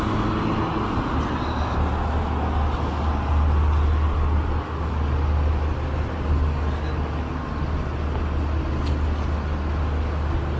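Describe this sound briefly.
Wind buffeting a small handheld camera's microphone.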